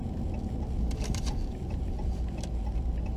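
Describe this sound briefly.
Engine and road rumble of a moving vehicle heard from inside the cab, steady and low.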